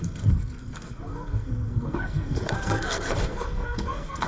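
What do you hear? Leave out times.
Scattered voices and short murmurs of a family eating together, with occasional sharp clicks and clinks of plates, bowls and spoons.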